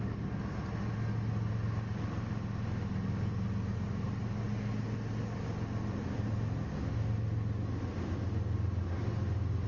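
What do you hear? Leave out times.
BNSF GE ES44C4 diesel-electric locomotives passing close at speed: a steady, loud diesel engine drone with a slight pulse, mixed with the rushing noise of wheels on rail.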